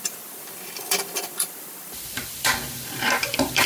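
Plastic K'NEX rods and connectors clicking as pieces are snapped together and handled: a few sharp clicks a little after a second in and again near the end, with small rattles just before the end.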